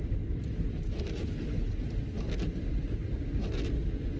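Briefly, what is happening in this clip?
Car interior while driving in the rain: steady engine and road rumble, its note rising a few times.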